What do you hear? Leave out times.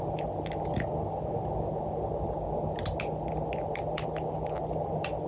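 Scattered light plastic clicks and taps as two small lip gloss tubes are handled and their caps gripped and twisted.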